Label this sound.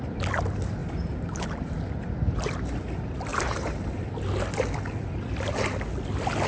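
waves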